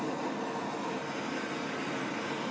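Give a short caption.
Steady rushing noise of a MAPP gas torch flame heating an aluminium crankcase, with a fan running.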